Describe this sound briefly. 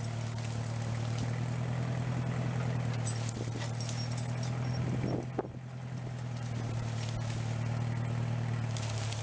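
Massey tractor engine running steadily under load while it drags a chained log out of the woods.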